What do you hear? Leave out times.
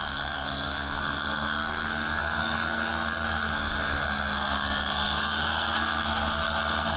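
Paramotor engine and propeller droning in flight.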